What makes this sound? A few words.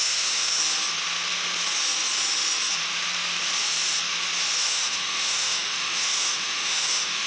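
angle grinder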